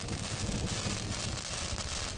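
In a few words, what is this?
sparkler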